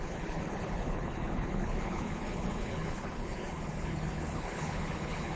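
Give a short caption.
A car engine running with low road rumble, heard from inside the cabin as the car moves off and drives along a road.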